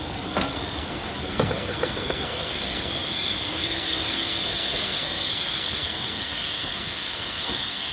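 Steam-hauled passenger coaches rolling slowly past, with a few wheel clicks early on and a steady hiss of steam escaping from beneath the coaches. The hiss grows louder near the end.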